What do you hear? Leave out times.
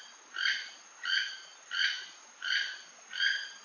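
Keel-billed toucan calling.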